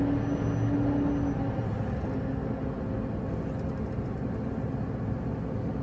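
Steady drone of a tractor engine pulling a grain cart, heard from inside the cab, with a steady hum that weakens about one and a half seconds in.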